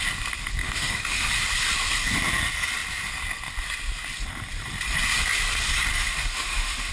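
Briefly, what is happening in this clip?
Telemark skis scraping and hissing over firm snow through a run of turns, the hiss swelling and fading with each turn, over a low rumble of wind on the chest-mounted camera's microphone.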